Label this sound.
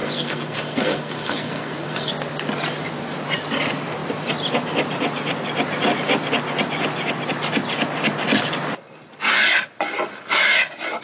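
paint scraper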